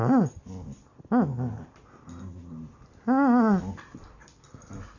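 A dog's playful growl-whines while it mouths a socked foot: three pitched calls that rise and then fall, the last and longest about three and a half seconds in, with fainter low grumbling between.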